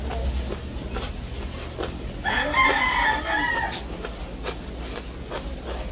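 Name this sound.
rooster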